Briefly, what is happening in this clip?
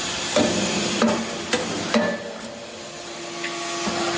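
Hydraulic briquetting press for metal turnings.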